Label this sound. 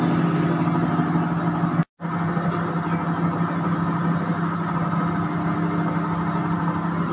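microwave oven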